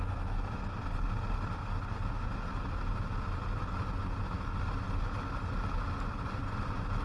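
2005 Jeep Grand Cherokee driving on a snow-covered road, a steady rumble of running gear and road noise picked up from outside the vehicle beside the passenger mirror.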